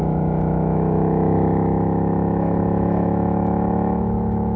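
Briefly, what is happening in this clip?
Yamaha MT-07's parallel-twin engine running through an exhaust with the dB killer removed. It slows off the throttle.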